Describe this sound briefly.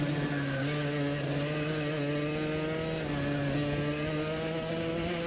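Racing kart engine heard onboard at race pace, its pitch climbing steadily along the straights and dropping quickly for the corners, several times over.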